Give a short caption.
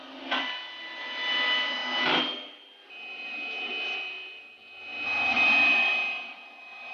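Several FDM 3D printers running together, their stepper motors whining in swells that rise and fall as the print heads move.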